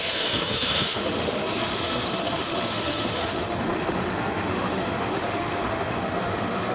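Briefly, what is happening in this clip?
Homemade bench circular saw ripping teak timber.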